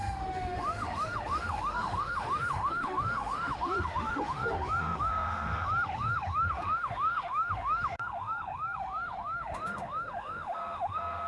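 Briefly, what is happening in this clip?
Fire truck sirens sounding together.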